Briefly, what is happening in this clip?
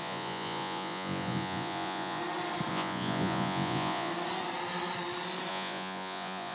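Quadcopter drone's propellers buzzing as it flies low and manoeuvres, several motor tones wavering in pitch.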